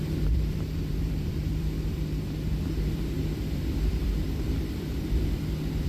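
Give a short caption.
Cabin noise of a Southwest Boeing 737 heard from a window seat: the jet engines' steady low rumble with a constant hum.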